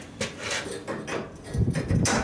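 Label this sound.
hammer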